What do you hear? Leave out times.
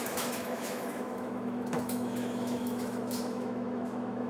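Metal lathe running with a steady gear hum while a boring bar cuts the bore of a large steel drive sprocket, chips crackling and rattling as it cuts.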